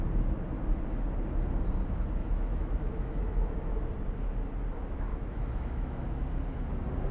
Pulaski Bridge, NY, Verenigde Staten - Bridge stairs
Zoom H4n Pro
November 2019